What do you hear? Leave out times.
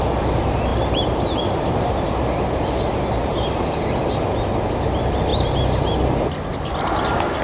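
Outdoor riverside ambience: steady background noise with scattered faint, short bird chirps.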